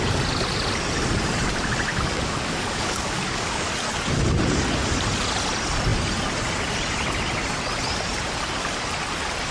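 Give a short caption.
Steady rushing-water nature ambience, rain-like or surf-like, with two low rumbling swells.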